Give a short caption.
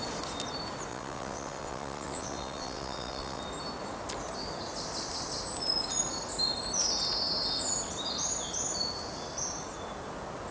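Outdoor ambience.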